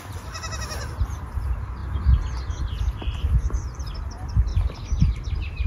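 A Nigerian Dwarf goat kid bleats faintly once, about half a second in, with faint bird chirps scattered through the rest.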